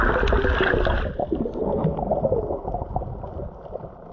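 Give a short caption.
Muffled underwater sound picked up by a camera's microphone.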